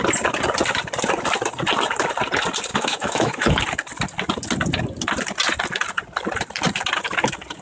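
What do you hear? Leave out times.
Hailstorm: a dense, continuous rattle of many small hailstones hitting the ground and objects around, some ticks louder than others.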